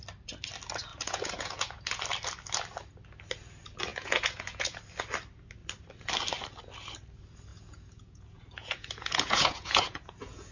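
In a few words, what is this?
snack wrapper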